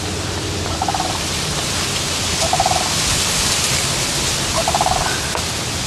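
Ducks quacking in short rapid bursts, three in all, over a steady hiss, with a single sharp click shortly before the end.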